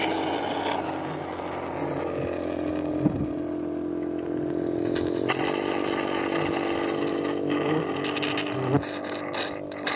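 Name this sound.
motor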